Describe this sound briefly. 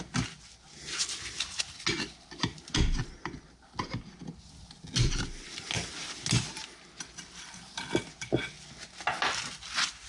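Ball-peen hammer striking a pry bar set against a driveshaft, driving a part back off the shaft: a long run of uneven metal knocks and taps with lighter clinks between them.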